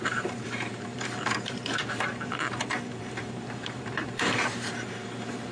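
Hands handling cables and plastic parts inside a desktop computer case: scattered small clicks and rustles, with one sharp click about four seconds in.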